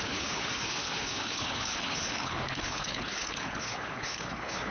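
A steady rush of background noise with quick, high-pitched chirping pulses, about three to four a second.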